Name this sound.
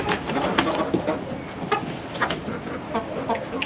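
chicken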